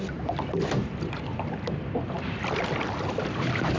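A sturgeon being hauled out of the river over the side of a metal boat: water splashing, with knocks against the boat's side and a noisy scraping, sloshing stretch in the second half as the fish comes over the gunwale. A short laugh about a second in.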